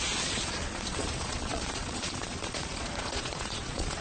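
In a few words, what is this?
rain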